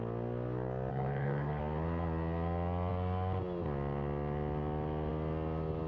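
Yamaha R15 V3's 155 cc single-cylinder engine through an aftermarket Villan exhaust, pulling under acceleration with the revs climbing, then dropping sharply about three and a half seconds in at an upshift before climbing again in the next gear.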